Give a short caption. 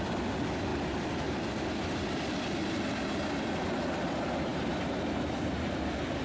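Freight train passing: a long string of covered hopper cars rolling by close, their steel wheels making a loud, steady rumble on the rails.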